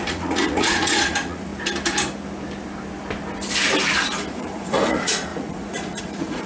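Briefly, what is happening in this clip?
Scattered clinks and knocks of metal parts and dishware at a kitchen sink as the still's worm and hoses are handled and drained.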